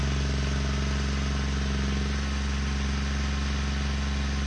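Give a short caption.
Compact tractor's engine running steadily while working the soil.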